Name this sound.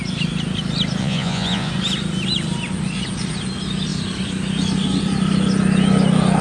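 rooster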